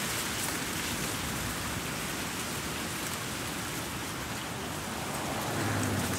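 Steady outdoor breeze, an even hiss, with very light city noise beneath it. A low hum swells briefly about five and a half seconds in.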